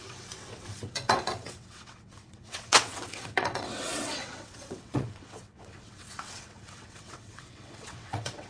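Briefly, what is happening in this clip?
Handling sounds in a quiet room.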